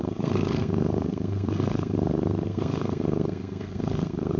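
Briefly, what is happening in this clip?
Lynx purring.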